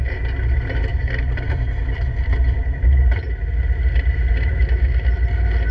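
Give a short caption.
Polaris RZR 1000's parallel-twin engine running at low speed as the side-by-side crawls up over rock, heard from inside the open cab.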